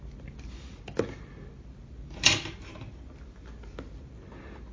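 Drawing tools handled on a desk as a mechanical pencil is put down and a pen-shaped tool picked up: a soft click about a second in, a sharp, louder clack about two and a half seconds in, and a faint tick near the end, over quiet room tone.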